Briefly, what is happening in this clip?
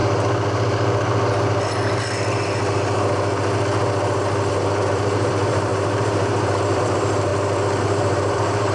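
An electric workshop machine runs with a steady hum.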